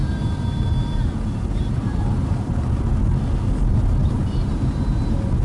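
Steady low rumble of a second-generation Honda CR-V driving along a paved road, heard from inside the cabin: engine and tyre noise.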